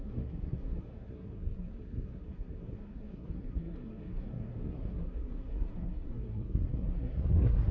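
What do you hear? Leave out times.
Low, noisy rumble of an off-road vehicle crawling over slickrock, mixed with wind buffeting the microphone.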